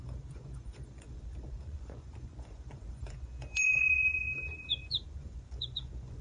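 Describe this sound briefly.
Young chicks peeping in quick runs of short, high, falling cheeps, after a spell of sharp taps from chickens pecking grain off a plate.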